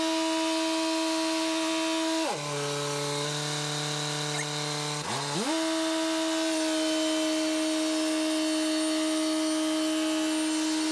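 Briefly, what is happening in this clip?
Timberking 2000 portable band sawmill running as its head saws through a pine log, a steady machine whine.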